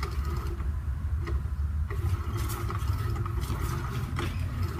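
A small motor whirring steadily, with scattered light ticks and taps.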